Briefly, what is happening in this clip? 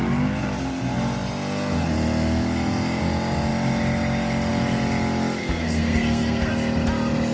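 A 2004 Holden VY Calais's tuned LS1 V8 with headers and a custom exhaust, revved hard and held at high revs through a burnout as the rear tyres spin and smoke.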